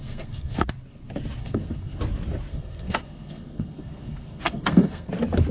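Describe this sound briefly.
Scattered knocks, clicks and rustles of a rope being handled aboard a rigid inflatable boat against a wooden pile, over a steady low rumble.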